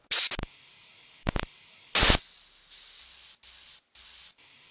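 Harsh bursts of TV-style static hiss: several short bursts in the first two and a half seconds, the loudest a little after two seconds. Then a fainter hiss that cuts out twice and stops about half a second before the end.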